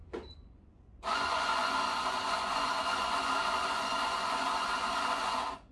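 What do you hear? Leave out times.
Electric weight-dosing coffee grinder grinding espresso into a portafilter.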